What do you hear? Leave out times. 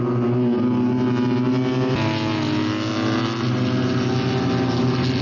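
Two-cylinder Fiat 500-based race car engines running hard at high revs, several at once.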